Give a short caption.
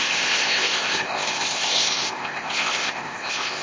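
Wood lathe turning a sofa leg while a hand-held turning chisel cuts into the spinning wood.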